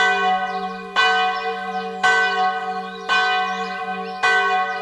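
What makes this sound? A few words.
church bell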